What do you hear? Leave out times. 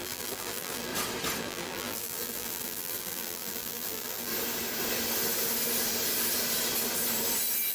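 CSX freight train of open-top gondola cars rolling steadily past: steel wheels running on the rails with a sustained squeal, flaring into brief louder screeches a few times.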